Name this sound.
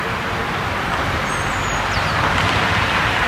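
ambient noise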